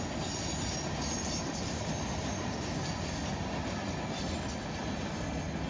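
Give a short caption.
Freight train cars (hoppers, gondolas and tank cars) rolling past steadily on a curve: continuous wheel-and-rail rumble with clicking wheels and high-pitched wheel squeal from the curve.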